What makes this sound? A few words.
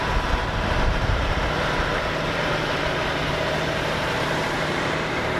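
tractor engine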